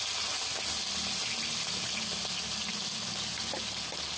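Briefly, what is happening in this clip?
Pieces of rupchanda (pomfret) fish frying in hot oil in a kadai, giving a steady sizzle. The sizzle swells several times as more pieces are laid in, with scattered small crackles and pops.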